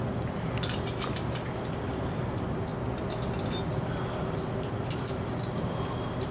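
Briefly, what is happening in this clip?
Light metallic clicks and clinks in short clusters, the sound of small metal objects being handled, over a steady low hum.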